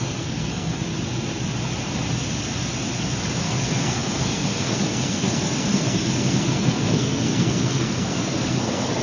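NuStar soft-touch automatic car wash brushes and water spray working over the car, heard from inside the cabin: a steady rushing wash noise with a low hum, the hiss getting stronger about one and a half seconds in.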